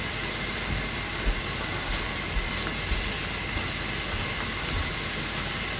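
Steady hiss of a pan of soup simmering on a gas stove, with a few faint soft thumps as pork slices are dropped in.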